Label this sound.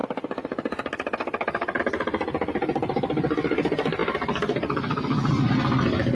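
traffic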